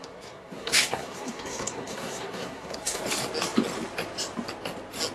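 Sponge-cake batter being poured and scraped out of a stainless-steel mixing bowl into a cake tin: irregular scraping and rubbing against the metal bowl, with a light clink about a second in and busier scraping in the second half.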